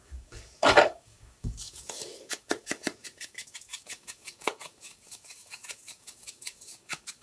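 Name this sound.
ink applicator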